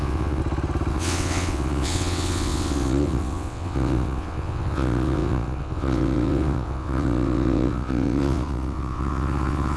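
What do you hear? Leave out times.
Supermoto motorcycle engine running while riding, its note rising and falling with the throttle.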